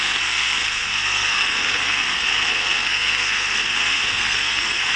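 Steady, even hiss of a waterfall's thin streams falling down a sea cliff and splashing onto the water below.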